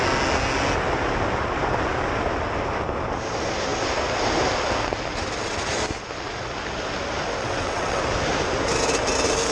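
Suzuki RM125 two-stroke single-cylinder engine running under throttle as the bike rides a dirt track, with heavy wind rush on the helmet camera's microphone. The sound eases off about six seconds in, then builds again before dropping away near the end.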